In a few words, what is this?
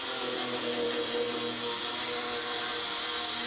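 orbital sander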